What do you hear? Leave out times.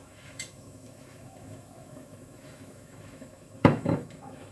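A sauce bottle set down on the kitchen counter.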